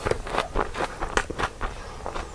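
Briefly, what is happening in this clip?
Close-miked eating by hand: chewing and lip smacking with many crisp crunches, and fingers mixing rice and curry on a plate.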